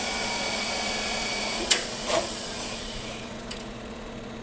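Reel-to-reel tape machine running: a steady mechanical whir with hiss, with a sharp click about two seconds in, a softer knock just after it and another click at the end.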